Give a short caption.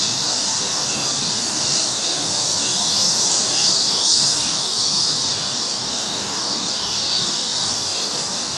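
A steady chorus of summer insects.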